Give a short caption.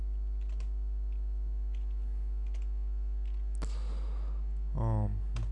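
Sparse keystrokes clicking on a computer keyboard, over a steady low mains hum.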